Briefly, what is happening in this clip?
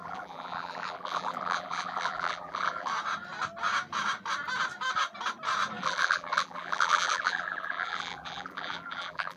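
A flock of white laying hens clucking and calling over one another, with many sharp clicks among the calls.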